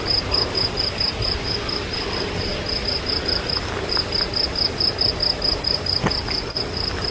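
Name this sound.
cricket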